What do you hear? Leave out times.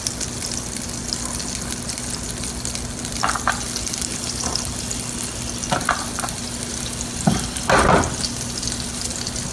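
Butter and peanut oil frying with a steady sizzle in a small nonstick saucepan, with chopped garlic frying in the fat. A few sharp clicks or knocks cut through.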